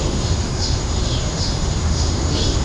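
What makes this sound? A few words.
peacock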